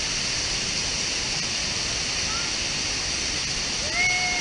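Steady rushing of a waterfall and creek water. About four seconds in, a person gives one long drawn-out call that rises, holds, then slides down in pitch.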